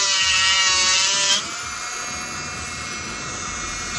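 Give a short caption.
Makartt Stephanee rechargeable nail drill spinning a tornado bit at about 19,000 RPM: a steady high whine that swells into a louder grinding buzz several times as the bit is pressed onto acrylic and cuts it away. Under that pressure the pitch barely drops; the motor is not slowing.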